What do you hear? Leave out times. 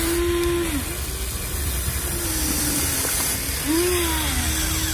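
Huina 1593 radio-controlled excavator whining as it works its boom, arm and bucket.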